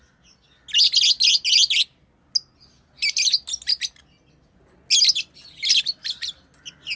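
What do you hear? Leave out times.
Rosy-faced lovebirds chirping.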